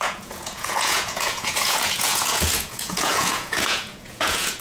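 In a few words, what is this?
foil wrapper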